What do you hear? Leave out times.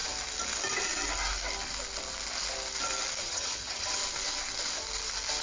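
Shredded chicken and onions sizzling in oil in a non-stick pan while a slotted spatula stirs and scrapes them, with a couple of sharper scrapes of the spatula on the pan.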